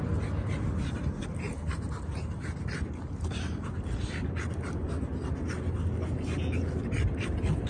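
A black Labrador rolling and wriggling on its back on dry dirt, its body scraping and crunching the ground in many short irregular scratches, over a steady low rumble.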